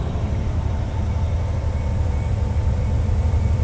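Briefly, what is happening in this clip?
Road and engine noise inside a car cruising on a highway: a steady low rumble that grows slightly louder.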